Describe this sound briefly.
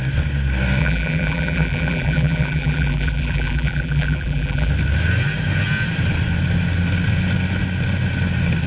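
Snowmobile engine running steadily.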